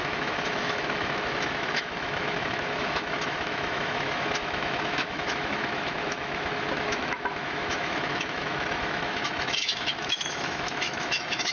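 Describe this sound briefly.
Farm tractor engine idling steadily.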